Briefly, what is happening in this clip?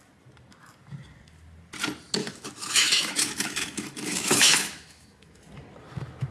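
Scattered clicks, taps and scrapes of a smartphone's plastic back cover and frame being handled and pried apart.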